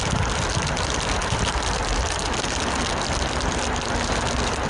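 Steady outdoor wash of small river waves lapping against a rocky bank, over a low rumble.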